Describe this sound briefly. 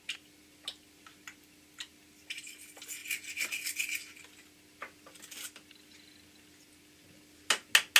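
Steel wire brush scrubbing the diesel-soaked bronze nut of a vise jaw clean: a few short scrubbing strokes.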